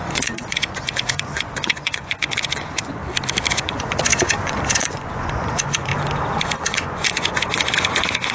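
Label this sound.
rattle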